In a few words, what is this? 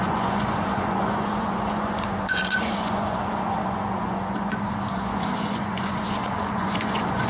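carburettor handling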